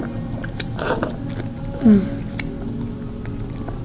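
A child's mouth sounds as he licks sour candy off his fingers and chews: soft wet clicks and smacks, with a short falling vocal hum about two seconds in.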